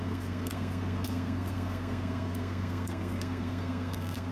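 A steady low electrical hum, with a few faint light clicks and taps as tape and ribbon are handled on a paper card.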